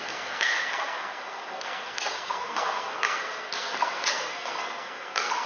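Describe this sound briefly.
Pickleball rally.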